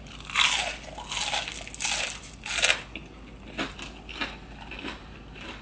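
Close-up mouth sounds of crunching into deep-fried seafood: a run of loud crunchy bites in the first half, then quieter chewing clicks.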